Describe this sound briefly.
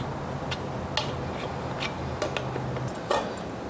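Small hard objects and hand tools clicking and knocking on a workbench as they are handled and set down, irregularly.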